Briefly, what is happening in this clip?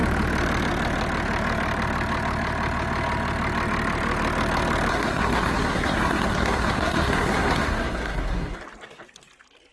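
Perkins Sabre M215 six-cylinder turbocharged marine diesel idling steadily.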